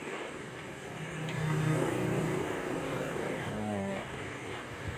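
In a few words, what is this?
engine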